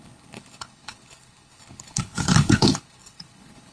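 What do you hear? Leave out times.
Hard plastic toy tools clicking and tapping as a toy wrench is fitted onto plastic bolts in a plastic beam: scattered light clicks.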